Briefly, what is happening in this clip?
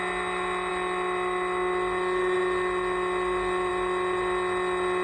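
Electric motor and propeller of an FPV flying wing, heard from its onboard camera.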